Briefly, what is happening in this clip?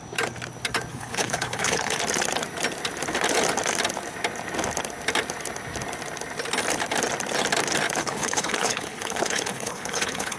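Wheelchair rolling over cracked, uneven concrete sidewalk: the wheels and frame rattle steadily, with many sharp knocks as it jolts over cracks, joints and broken patches.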